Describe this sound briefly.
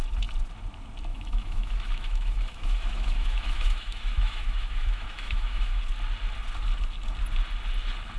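Mountain bike running fast down a rough, stony downhill trail: a continuous clatter of tyres on loose rocks and the bike rattling, over heavy wind buffeting on the camera microphone.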